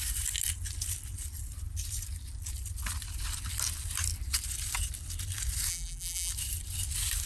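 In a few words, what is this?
screwdriver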